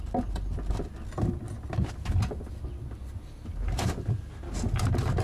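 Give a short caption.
Intermittent metal clinks and knocks of a steel bar and tools working against a pressure washer pump that is stuck tight on the engine's crankshaft.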